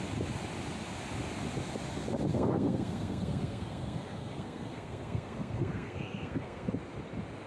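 Ocean surf washing steadily onto a flat sandy beach, mixed with wind buffeting the microphone; the wash swells louder about two and a half seconds in.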